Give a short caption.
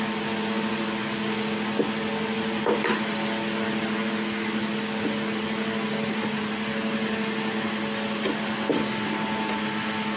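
Steady electrical hum with several constant tones, with a few light clicks and taps of a steel ruler and marker pen against a wooden block.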